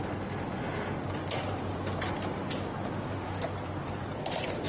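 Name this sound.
plastic louvers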